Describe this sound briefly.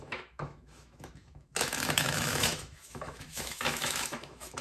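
A deck of tarot cards being handled and shuffled by hand. A few light taps and clicks come first.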